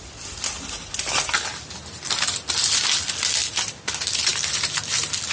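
Aluminium foil crinkling as it is wrapped and pressed around a fingertip. Irregular crackling starts about a second in and comes in clusters after that.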